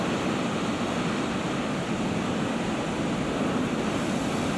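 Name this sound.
ocean waves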